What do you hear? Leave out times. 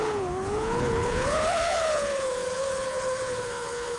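FPV quadcopter's electric motors and propellers whining, heard from the onboard camera. The pitch rises and falls with the throttle.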